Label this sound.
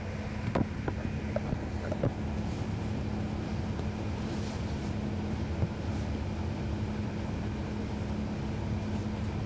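bus engine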